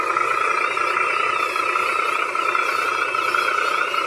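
Radio-controlled model truck running steadily, a continuous whine from its small electric motor and gears.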